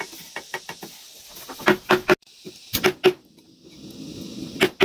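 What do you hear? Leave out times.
A tool striking a wooden pole in quick bursts of two to five sharp knocks, with short pauses between bursts, as the pole is cut into for a house-frame column.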